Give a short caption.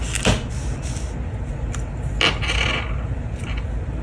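Plastic scraper card dragged across a metal nail-stamping plate.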